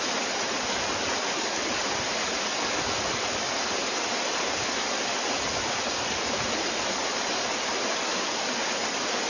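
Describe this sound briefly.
A small cascading waterfall, about 10 to 12 feet high, spilling in many thin streams down stepped rock ledges: a steady rush of falling and splashing water.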